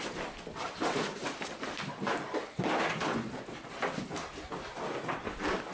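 Irregular running footfalls, scuffling and knocks as a pit bull and a person chase each other around a room, with handling bumps on the camera. A loud thump comes about two and a half seconds in.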